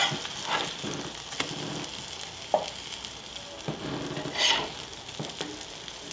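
Sourdough pancakes sizzling steadily in butter in a cast iron skillet while they are flipped. Several short scrapes of a spatula against the pan come through; the loudest is about four and a half seconds in.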